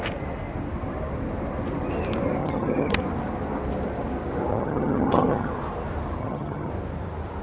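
A steady low hum of outdoor background noise, with a few faint clicks and a brief swell about five seconds in.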